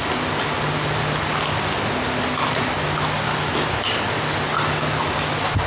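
Close-up chewing with small wet mouth clicks and smacks on a mouthful of fried chicken, over a steady low hum. A single soft knock near the end is louder than the rest.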